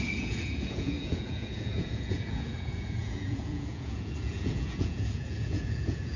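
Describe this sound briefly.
Trenitalia regional passenger train of nB coaches, led by a control car, pulling into a station: a steady rumble of wheels on the rails with repeated clicks over the rail joints. High-pitched squealing from the wheels and brakes comes and goes as it slows.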